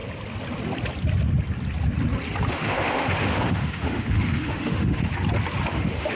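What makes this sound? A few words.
water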